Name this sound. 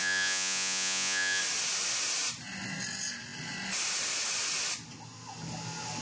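air blow gun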